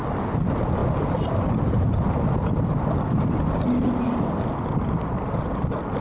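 Wind buffeting the microphone, mixed with motorbike and traffic rumble. The sound is a steady, fluctuating low rumble, and no single engine stands out.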